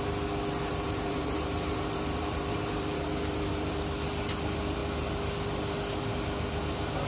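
Steady drone of a running motor or engine, unchanging throughout, with a couple of faint clicks about four and a half and six seconds in.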